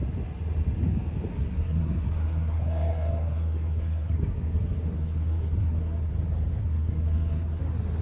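A sailboat's engine running steadily as the boat motors through open water, with wind and water noise over the low hum.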